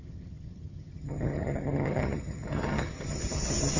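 Air blown through the blue water line of a water-cooled TIG torch hose, pushing the coolant water out of it: a faint hiss that starts about a second in and grows louder toward the end.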